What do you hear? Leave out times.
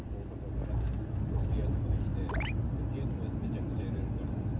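Road and engine noise heard from inside a moving car.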